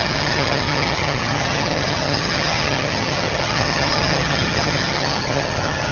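Tram running at steady speed, heard from on board: a steady low rolling rumble with faint steady tones above it, a little louder about four seconds in.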